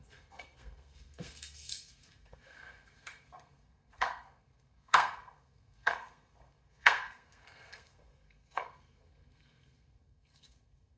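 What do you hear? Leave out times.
Metal salad tongs clinking and knocking against a serving platter while salad is tossed.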